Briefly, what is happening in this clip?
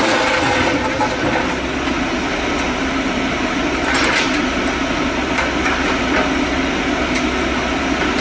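JCB backhoe loader's diesel engine running steadily under load as its backhoe bucket digs among rocks, with frequent clanks, knocks and scrapes of the steel bucket against stone.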